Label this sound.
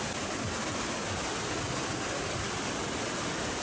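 hiss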